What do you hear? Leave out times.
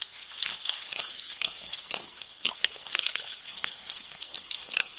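Wild boar grunting softly while wallowing in a mud pool, with irregular wet rustles and splashes in the mud, over a steady high hiss.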